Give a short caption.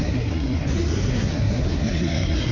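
CSX double-stack intermodal freight train passing close by: the steady rumble and rattle of the container well cars' wheels on the rails, with clickety-clack over the rail joints.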